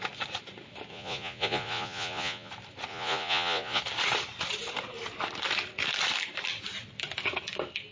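Plastic packaging crinkling and rustling in irregular bursts as a small parcel is unwrapped by hand, loudest about halfway through.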